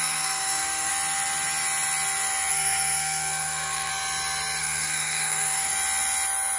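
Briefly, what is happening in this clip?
Blade Nano CPs micro RC helicopter, fitted with a brushless motor conversion, running on the bench with its rotors spinning: a steady high-pitched motor whine over a rushing hiss from the blades.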